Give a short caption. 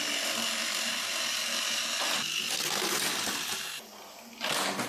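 Battery-powered Plarail toy train running along plastic track, its small motor whirring steadily.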